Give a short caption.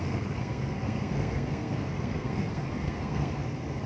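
Steady cabin noise of a car cruising on an expressway: an even rumble of road and engine noise heard from inside the car, with no change in pace.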